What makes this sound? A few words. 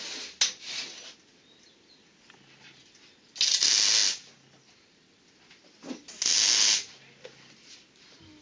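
spray hiss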